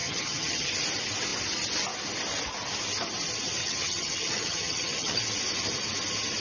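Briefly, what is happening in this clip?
Automatic two-cavity PET stretch blow moulding machine running, with a loud steady hiss of air and a few faint knocks.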